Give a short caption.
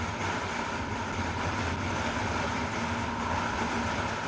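Car driving on a tarmac road, heard from inside.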